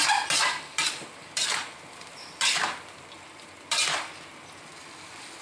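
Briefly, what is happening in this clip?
Metal spatula scraping and knocking against a wok in irregular strokes as mushrooms and chillies are stir-fried, over a steady sizzle of frying.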